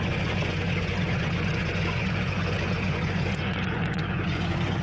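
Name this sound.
boat engine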